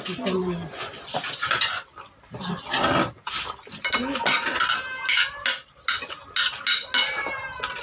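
Metal fork and spoon clinking and scraping against a plate while eating. There are many short, irregular clicks and taps throughout.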